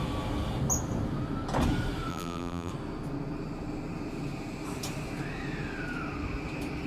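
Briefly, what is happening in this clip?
Door chime on a Tokyu 5000 series commuter train, a few short tones.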